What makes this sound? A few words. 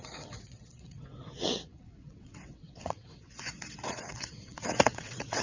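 leaves rustling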